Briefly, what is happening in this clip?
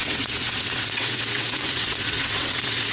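Canned herring fillets sizzling in oil in a nonstick frying pan, a steady dense crackle of fine spits and pops.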